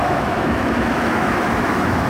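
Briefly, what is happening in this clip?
Steady low rumble of vehicle traffic, with a faint engine hum running through it.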